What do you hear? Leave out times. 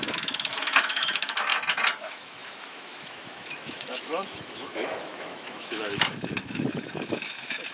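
Small motorized rail dresine making a steady mechanical rattle and whir.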